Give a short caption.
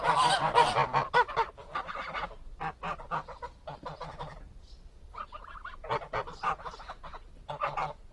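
Geese honking, with many calls overlapping in a dense chorus. In the later part it breaks up into shorter, separate honks.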